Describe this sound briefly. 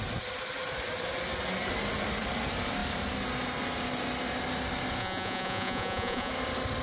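GM 6.0-litre gasoline V8 running on an engine demonstration.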